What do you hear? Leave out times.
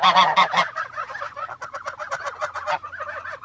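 A flock of white domestic geese honking and chattering in overlapping bursts, with short pauses between them.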